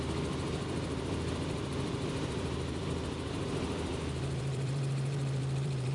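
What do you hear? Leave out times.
Helicopter engine and rotor drone heard from inside the cabin in flight, steady and loud.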